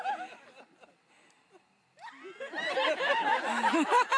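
An audience laughing. After a short lull it breaks out loudly about two seconds in, many voices at once.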